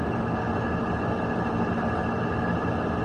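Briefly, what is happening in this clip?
A steady droning hum with several held tones over an even noise, unchanging throughout.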